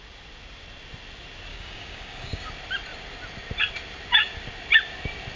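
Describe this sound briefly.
A puppy whining and yipping.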